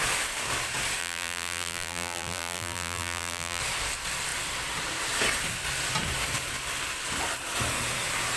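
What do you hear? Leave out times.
Chicken, capsicum, onion and tomato sizzling as they fry in a stainless-steel pot, with a spatula stirring and scraping through them and now and then knocking against the pot.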